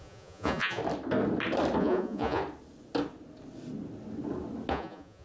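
A pool shot on a coin-operated bar table. The cue tip strikes the cue ball just under half a second in. Balls then click against each other and drop into pockets, rumbling as they roll through the table's inner ball-return channels, with a few more clacks that end in one last sharp click about four and a half seconds in.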